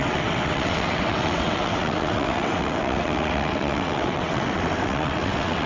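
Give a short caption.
Steady drone of jet aircraft on an airport apron, a continuous rushing noise with a faint steady whine through it.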